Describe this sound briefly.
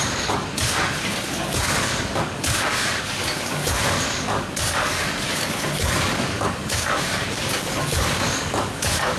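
Pneumatic semi-automatic wire mesh welding machine.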